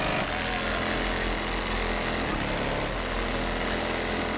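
Chevrolet Trailblazer SS's V8 engine and exhaust, running at a steady idle, heard close to the rear of the truck.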